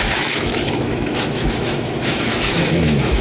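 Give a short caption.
Plastic trading-card pack wrappers crinkling and crumpling in a few short bursts, with a few dull knocks.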